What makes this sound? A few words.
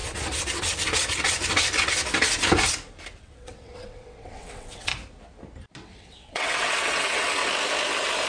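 sanding, rotary tool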